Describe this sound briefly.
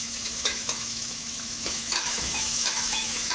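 Sliced onions sizzling in hot oil with whole spices in a steel pot, with a spoon knocking and scraping against the pot now and then.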